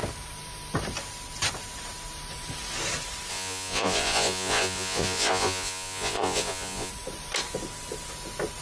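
Footsteps, a few steps at walking pace, then a run of sharp knocks and clicks as a man sits down at a table set with dishes and glasses.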